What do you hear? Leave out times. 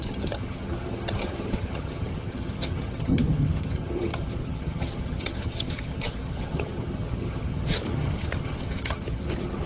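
Small child-safe scissors snipping through accordion-folded paper in quiet, irregular cuts, with paper rustling between them.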